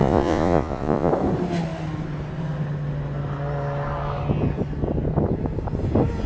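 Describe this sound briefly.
Racing motorbikes passing one after another at speed. Several engine notes overlap, rising as they rev and falling in pitch as each goes by.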